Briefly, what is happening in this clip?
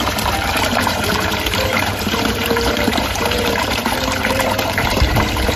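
Water gushing steadily from a garden hose and splashing into a plastic basin that is already full of water.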